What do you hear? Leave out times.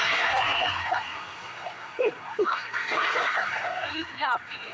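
Voices talking that cannot be made out, over a low steady hum of street traffic.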